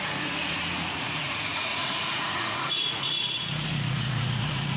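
Street traffic noise; about three and a half seconds in, a motorcycle engine comes in close and keeps running steadily.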